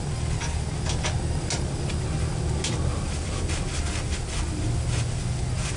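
Scattered light metal clicks and taps as parts of a go-kart's rear axle hub assembly are handled and fitted by hand, over a steady low hum.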